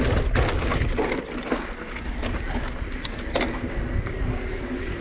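Specialized Turbo Levo electric mountain bike rolling over rocky singletrack: tyres crunching on rock and dirt and the bike rattling, with many sharp clicks and knocks over a steady low rumble.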